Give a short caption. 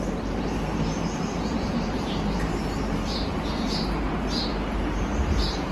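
Steady low rumble and hiss of outdoor background noise.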